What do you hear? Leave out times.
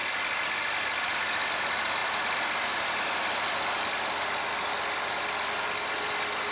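Farm tractor diesel engines running as the tractors drive over a silage clamp to pack it down.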